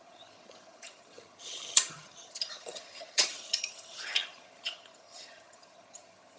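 Metal spoon clinking and scraping against a ceramic bowl and plate while eating, a handful of sharp clinks between about one and a half and four and a half seconds in.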